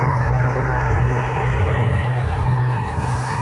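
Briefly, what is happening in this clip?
New Holland combine harvester running as it cuts wheat: a steady low engine hum under the rush of the header and threshing gear.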